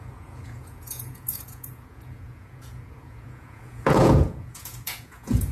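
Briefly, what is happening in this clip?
Knocks and thumps on a plastic cutting board in a steel sink as a live Boston lobster, held down in a towel, is skewered through the tail and struggles.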